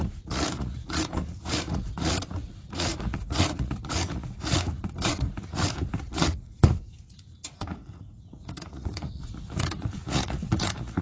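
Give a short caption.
Socket ratchet clicking in rapid runs as it drives in a bolt of the car's engine under-cover.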